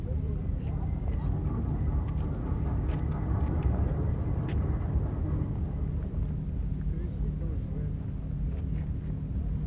Amur river bank, Khabarovsk, Khabarovskiy kray, Russland - Fishermen talking and port rumbling at the river bank of Amur
Fishermen, port, river, pedestrians. Listened to from promenade at the beach. Binaural recording with Tascam DR-07 and Soundman OKM Klassik II.
Khabarovsk, Khabarovskiy kray, Russia, 2 November 2015